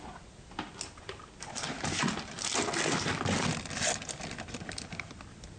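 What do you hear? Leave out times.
Packaging being handled and crinkled: a run of sharp crackles, rustles and small knocks.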